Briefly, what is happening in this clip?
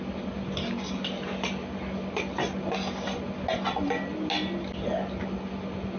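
Metal spoons and forks clinking and scraping against steel plates and bowls during eating.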